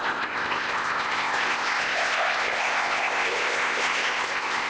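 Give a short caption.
Live audience applauding steadily in response to a comedian's punchline.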